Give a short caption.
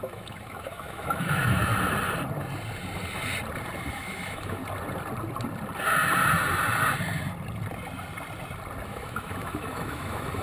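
Open-circuit scuba regulator breathing underwater.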